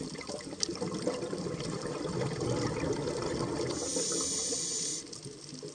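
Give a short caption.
Scuba diver breathing through a regulator underwater.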